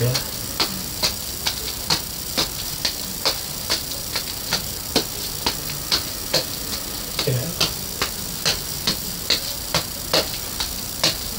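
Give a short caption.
Juggling balls smacking into the hands as they are caught in a windmill juggling pattern.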